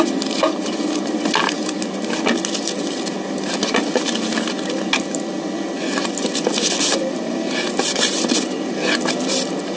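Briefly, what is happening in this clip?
Reflective foil sheet being handled and folded around a cardboard box: faint crinkling of the foil.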